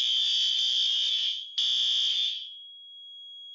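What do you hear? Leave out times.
System Sensor SpectrAlert Advance horn strobe sounding a fire alarm in the temporal-three pattern, groups of three loud horn blasts with a pause between groups. A few clicks come first as the Fire-Lite BG-12 pull station is pulled.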